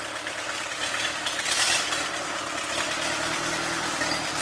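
Small vintage farm tractor's engine idling steadily, with a brief louder rush of noise about two seconds in.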